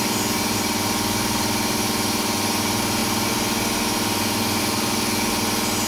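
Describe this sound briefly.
A Haas VF-3 CNC vertical mill cutting an aluminium block: a loud, steady machining noise with the spindle's whine held at a constant pitch.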